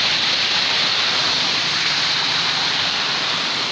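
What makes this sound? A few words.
water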